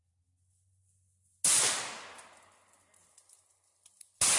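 Two gunshots about three seconds apart, fired up into the treetops at a squirrel, each followed by a long echo that dies away.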